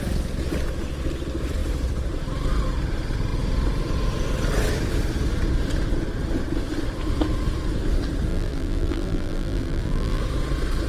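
Yamaha FZS V3 single-cylinder motorcycle riding along at steady speed: a continuous rush of engine and wind noise, heaviest in the low rumble, with no break or change in pace.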